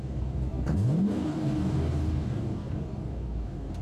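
1984 Chevrolet K20 pickup's engine revved once about a second in, pitch climbing quickly and then settling back to a steady idle, heard from inside the cab.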